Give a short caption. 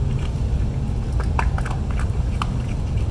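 Raccoon crunching dry cat-food kibble from a bowl: a run of small, irregular crunches and clicks.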